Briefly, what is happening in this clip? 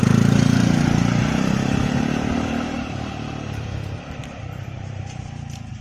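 Jawa 42 single-cylinder motorcycle with twin exhausts pulling away and riding off.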